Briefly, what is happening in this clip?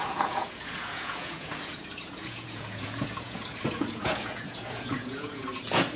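Water trickling and splashing in a home aquarium, over a faint low hum, with a few sharp knocks scattered through.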